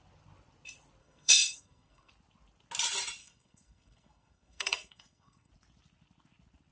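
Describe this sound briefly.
Metal spoon knocking and scraping against a metal wok of fish simmering in tomato sauce: a few separate clinks.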